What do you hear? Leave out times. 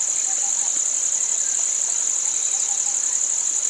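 Steady, high-pitched insect chorus.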